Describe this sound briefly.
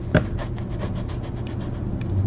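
Damp cloth rubbing over a painted board in short, quiet strokes, wiping chalk lines off dried acrylic paint.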